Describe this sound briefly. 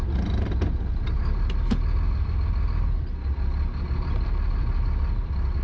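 Chenglong concrete mixer truck's diesel engine running steadily, a low rumble heard from inside the cab.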